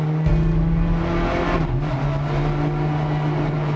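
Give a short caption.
Renault Clio Super 1600 rally car's 1.6-litre four-cylinder engine running hard under load, heard from inside the cabin during a hillclimb run.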